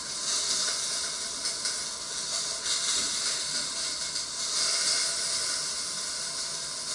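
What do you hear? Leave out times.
Food frying in a lidded pan on the stove.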